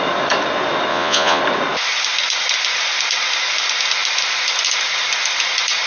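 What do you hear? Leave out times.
Scattered light clicks and ticks of a small screwdriver backing out the screws that hold the hard-drive caddy in an Alienware M18x R2 laptop.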